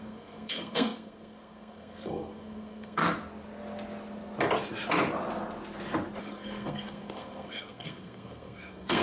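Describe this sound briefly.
Small metal tools and screws being handled against a TV's steel LCD panel frame on a wooden bench: a series of irregular clicks, clinks and knocks.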